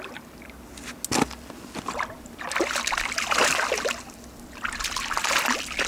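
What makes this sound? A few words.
water splash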